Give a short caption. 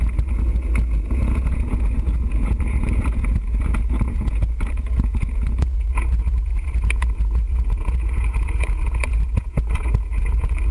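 Mountain bike ridden along a dirt and gravel trail, heard from a bike-mounted camera: a steady low rumble of tyres and wind, with scattered short rattles and knocks from bumps in the trail.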